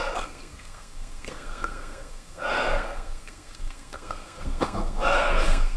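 A man breathing out heavily three times, each breath a short noisy puff, with a few faint mouth clicks between them.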